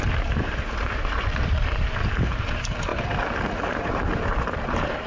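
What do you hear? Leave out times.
Wind buffeting the microphone over the crunch and rattle of mountain-bike tyres rolling on a loose gravel track.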